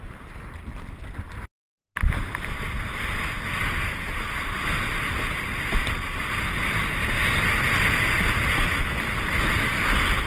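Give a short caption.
Rushing wind and water on a GoPro in its waterproof housing, mounted on a windsurf rig planing at speed: a steady loud hiss.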